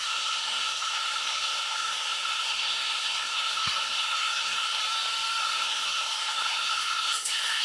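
Homemade Raspberry Pi-controlled robot vacuum running as it drives across a tile floor: its small electric motors give a steady high-pitched whine with a hiss above it, broken by a brief click near the end.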